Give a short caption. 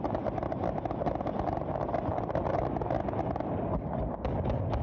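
Fireworks display: aerial shells bursting in a dense, near-continuous barrage of booms and crackles with a heavy low rumble.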